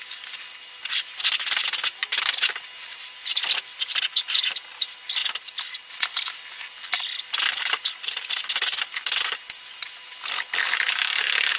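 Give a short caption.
Paintbrush scrubbing oil paint onto a stretched canvas: irregular scratchy strokes, some short and sharp.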